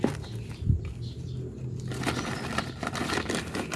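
Hands scooping loose soil from a plastic bucket and pressing it into the sides of black plastic polybags: crumbly scraping and plastic crinkling, denser in the second half, with a soft low thump about a second in.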